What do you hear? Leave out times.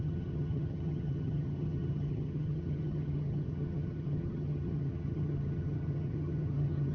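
Steady airliner cabin noise heard from a window seat in flight: a constant low rumble of engines and airflow, with two faint steady high tones over it.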